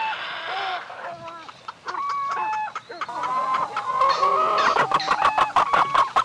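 Chickens clucking, a flock of short calls that grows busier and denser from about halfway in, heard as a recorded sound opening a track after a moment of silence.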